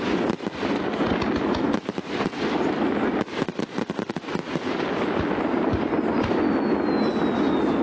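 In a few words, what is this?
fireworks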